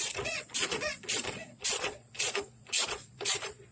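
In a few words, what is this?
ratchet wrench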